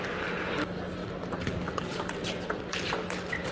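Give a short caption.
Table tennis ball clicking off the bats and the table during rallies: sharp ticks at irregular spacing.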